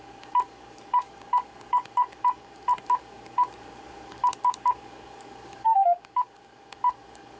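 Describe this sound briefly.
Keypad beeps from a Clarity C4230 cordless phone as buttons are pressed, short single beeps in irregular runs over a steady tone.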